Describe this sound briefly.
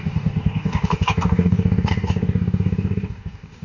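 A small engine running close by with a fast, even pulsing beat.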